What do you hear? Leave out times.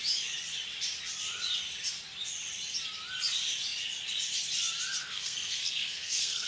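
Many small cage birds chirping and chattering continuously.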